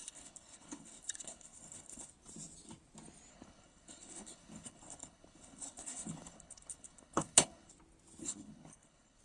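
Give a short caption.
Hands working on a metal hurricane lantern: scattered small metal clicks and taps, with stretches of rubbing and rattling as the burner, wire frame and glass globe are handled and fitted together.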